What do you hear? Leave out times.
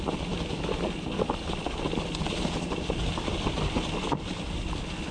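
Mountain bike descending a rough dirt trail: wind rushing over the helmet- or body-mounted action camera's microphone, with the tyres and bike rattling over the ground.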